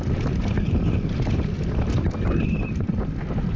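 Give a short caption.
Wind buffeting an action-camera microphone at speed, over the steady clatter and rattle of a downhill mountain bike (chain, suspension and tyres) running over loose, rocky gravel.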